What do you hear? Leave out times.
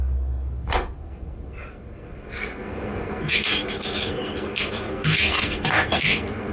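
A foil blister pack of pills being handled and crinkled.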